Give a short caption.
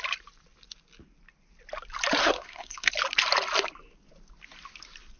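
An insulated mug dipped into shallow lake water and filled, the water sloshing and splashing.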